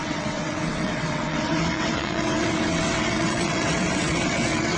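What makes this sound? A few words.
vehicle engine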